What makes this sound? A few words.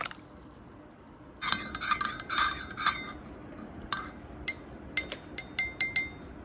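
teacup and spoon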